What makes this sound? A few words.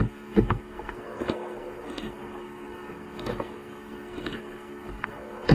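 mouse click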